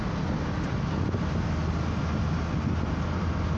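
Inside a heavy truck's cab at highway speed: a steady low engine drone under constant road and wind noise.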